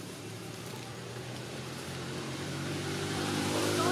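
A motor engine running steadily off-camera, its hum growing louder through the second half.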